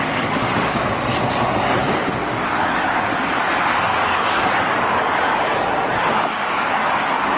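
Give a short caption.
Steady motorway traffic: cars and lorries passing, with tyres rushing on the road and diesel engines running.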